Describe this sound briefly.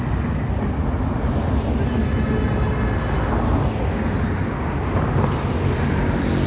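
Steady city street traffic: the rumble of cars and engines going by.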